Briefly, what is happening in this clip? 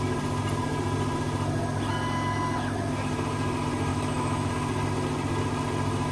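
Emco Turn 120 CNC lathe turning a metal shaft: the spindle and axis drives run with a steady hum and whine and a regular low pulsing, while the insert cuts and chips come off. The tone changes briefly a few times along the way.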